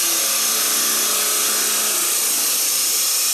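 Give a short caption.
Abrasive chop saw's cut-off wheel cutting through steel angle iron: a loud, steady grinding hiss of the cut that holds throughout.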